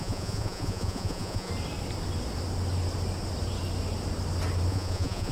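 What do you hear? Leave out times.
Outdoor ambience dominated by a steady, high-pitched insect chorus, over a continuous low hum, with scattered short faint sounds.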